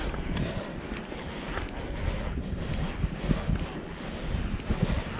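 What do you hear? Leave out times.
Wind buffeting the microphone over choppy water lapping at a kayak's hull, with a few faint scattered clicks.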